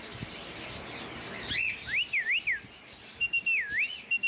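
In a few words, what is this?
cockatiel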